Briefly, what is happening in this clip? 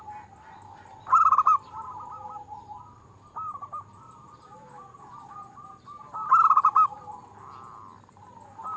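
Zebra dove (perkutut) singing.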